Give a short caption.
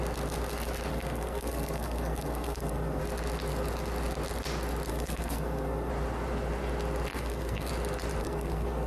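Buttercream squeezed from a plastic piping bag onto a frosted cake: faint squishing, with scattered small crinkles and clicks from the bag over a steady low hum.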